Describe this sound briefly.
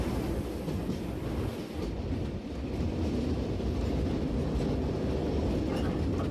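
Sóller electric tram running along its track, heard from the open car: a steady low rumble of wheels on rails, with scattered sharp clicks and knocks as the wheels pass over rail joints.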